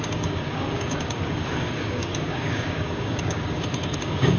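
Several quick runs of two to five light, high clicks from the computer being used to move through a service-manual schematic, with a soft thump near the end.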